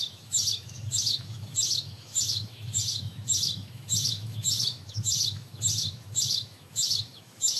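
A high chirping call repeated very evenly, about three chirps every two seconds, over a faint low rumble of outdoor ambience.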